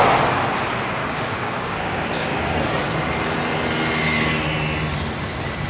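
Street traffic: a vehicle passes close at the start and its noise fades, then another vehicle's engine runs with a steady low note.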